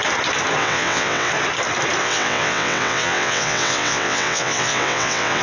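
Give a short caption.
Heavy rain falling steadily, with water streaming off the edge of a corrugated metal roof. Many sharp drop hits sound through the steady hiss.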